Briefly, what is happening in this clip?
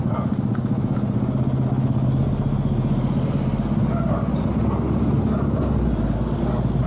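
Road traffic passing close by.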